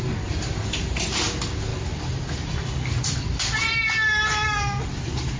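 A Maine Coon cat meows once, a single drawn-out call lasting just over a second about three and a half seconds in, falling slightly in pitch. A steady low hum runs underneath.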